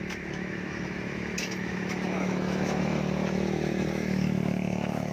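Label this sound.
vehicle engine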